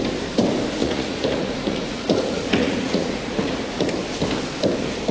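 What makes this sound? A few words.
footsteps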